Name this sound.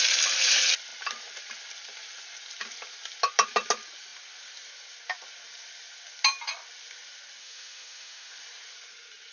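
frying onions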